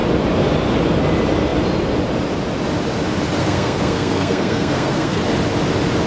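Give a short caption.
Loud, steady industrial noise of a foundry hall during a ladle move by overhead crane: a constant hiss-like roar with a steady humming tone running under it.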